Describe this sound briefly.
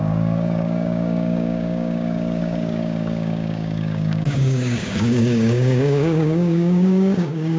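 Rally cars driven flat out on a tarmac stage, one a Citroën C3 rally car: engines revving hard, pitch climbing through each gear and dropping sharply on lifts and downshifts into corners. Several passes follow one another with abrupt cuts.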